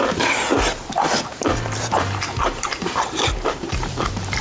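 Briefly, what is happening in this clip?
Close-miked eating sounds: chewing mouthfuls of curry and rice, with a run of short wet mouth clicks and smacks.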